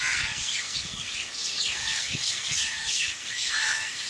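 Birds calling in a busy mix: many quick, high chirps that slide down in pitch, over and over, with a few lower, longer calls among them.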